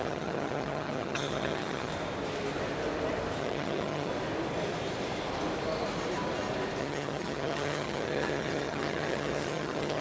C. Cerrito, Montevideo, Departamento de Montevideo, Uruguay - Banco de la Republica Oriental del Uruguay - Montevideo
Siège de la "Banco de la Republica Oriental del Uruguay" - Montevideo
ambiance intérieure.
20 October 2001, 10:00